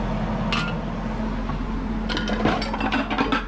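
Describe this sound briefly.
Meat and shrimp sizzling in a pan while being stirred.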